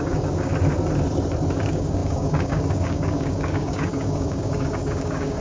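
Steady, low engine and road rumble of a vehicle heard from inside its cab while it drives slowly.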